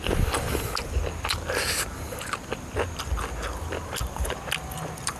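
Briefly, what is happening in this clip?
A person eating roast duck close to the microphone: chewing and biting, with many short sharp clicks spread through.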